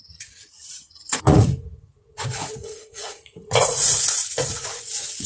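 A single loud knock about one and a half seconds in, then the steady sizzling hiss of a hot buttered frying pan as a pressed hot dog sandwich is slid out of it.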